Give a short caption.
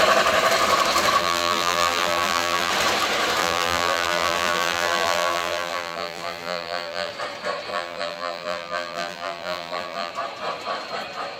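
O-gauge MTH RailKing Commodore Vanderbilt model steam locomotive and passenger cars running on the track: loud, steady running noise from the wheels and the locomotive's sound system.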